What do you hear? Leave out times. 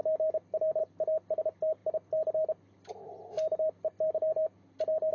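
Morse code on a transceiver's CW sidetone: a steady tone of about 600 Hz keyed on and off in quick dots and dashes, sent with a home-made 3D-printed single-lever paddle, over a faint steady hum.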